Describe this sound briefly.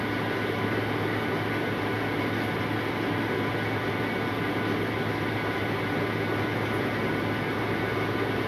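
Rice seed cleaning and sorting machine running steadily: a continuous mechanical drone with a low hum and a steady level throughout.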